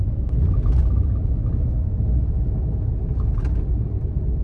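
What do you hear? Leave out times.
Steady low rumble of a double-decker highway bus cruising at speed on an expressway, heard from inside the cabin: engine and road noise.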